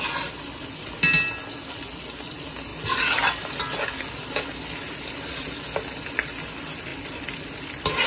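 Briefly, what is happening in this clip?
Sliced sausage and tomato paste frying in oil in a metal skillet, sizzling steadily, while a metal spoon stirs and scrapes against the pan with frequent clicks and taps.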